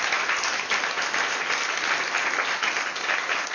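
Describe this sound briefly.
Audience applauding.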